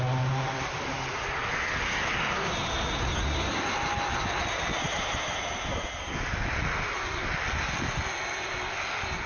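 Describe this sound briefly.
Angle grinder with an abrasive disc sanding rust and old paint off a steel truck frame to prepare it for painting, giving a harsh, hissing grinding noise.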